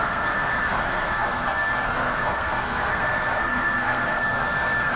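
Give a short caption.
HO-scale model freight train's hopper cars rolling steadily past on the track: a continuous rolling rattle of small wheels on rails, with a thin steady high whine through it.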